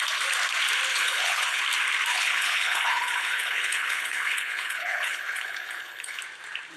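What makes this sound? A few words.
applause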